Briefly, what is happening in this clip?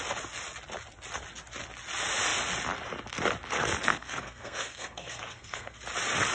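A soap-loaded sponge squeezed and kneaded by rubber-gloved hands: wet squelching and crackling of thick lather, coming in uneven surges.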